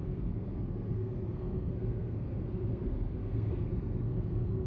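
Steady low rumble of a car driving at speed, road and engine noise heard from inside the cabin.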